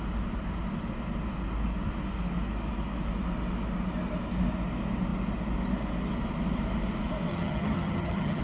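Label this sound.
freight train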